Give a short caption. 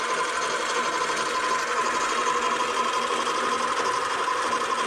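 Bench lathe running under power feed while the cutting tool takes a turning pass along a metal bar.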